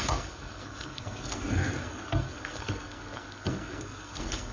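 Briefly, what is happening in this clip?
A wooden spoon stirring chicken pieces in stock and onions in a stainless steel pot, scraping the bottom.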